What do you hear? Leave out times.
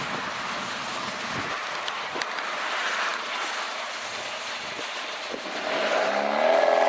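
Fire-service response cars driving on a wet road: steady tyre hiss and engine noise.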